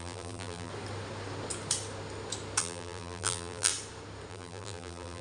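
Crisp, hollow fried fuchka (pani puri) shells cracking: about six short sharp snaps between two and five seconds in, the loudest near four seconds, over a steady low hum.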